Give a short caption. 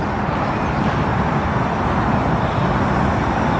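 Steady noise of road traffic with lorries, an even rumble without distinct events.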